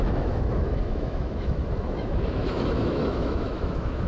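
Small surf waves breaking and washing up the beach, with wind buffeting the microphone.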